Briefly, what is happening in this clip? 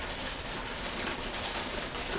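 A cricket chirping in a fast, even train of high chirps.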